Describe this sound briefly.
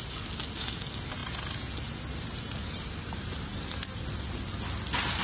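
Insects droning with a steady high-pitched buzz over an even rushing noise.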